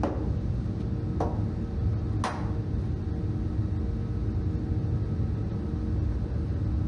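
Three sharp clicks about a second apart, the third the loudest: plastic fender liner push-clips being pressed into the wheel arch of a Toyota Corolla. A steady hum runs underneath.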